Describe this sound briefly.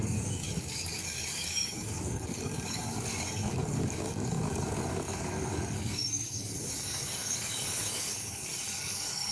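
Vintage railway passenger coaches rolling past on a curve, their wheels rumbling and squealing with high steady tones against the rails.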